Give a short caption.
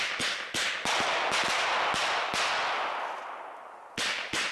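Raccoon Fireworks Wings of Wrath 200-gram fan cake firing.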